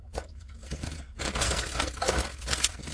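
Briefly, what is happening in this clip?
Plastic bags and packaging rustling and crinkling in irregular bursts as items are handled and sorted by hand.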